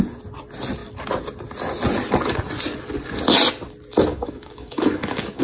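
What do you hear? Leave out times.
Packing tape being peeled and ripped off a cardboard shipping box, the cardboard scraping and crinkling under the hands.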